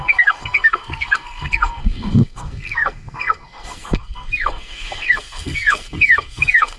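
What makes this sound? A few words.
turkey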